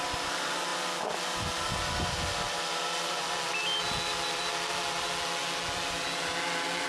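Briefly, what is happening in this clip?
DJI Phantom 3 quadcopter flying, its propellers giving a steady, multi-pitched buzzing hum.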